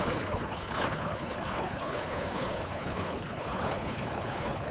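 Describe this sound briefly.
A heavy crane's diesel engine running steadily.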